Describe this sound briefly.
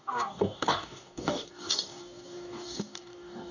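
Plastic food container being opened: a handful of sharp plastic clicks and knocks from the lid.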